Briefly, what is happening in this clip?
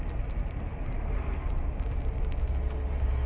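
Steady road rumble of a moving car heard from inside it.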